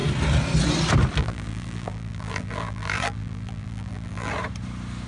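Wooden nesting boxes being handled with gloved hands: two sharp knocks about a second apart, then scraping and rubbing of wood, over a low steady hum.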